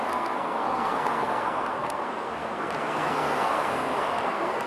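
Steady traffic noise from a roadway, with a few faint, short whimpering calls from a California sea lion near the end.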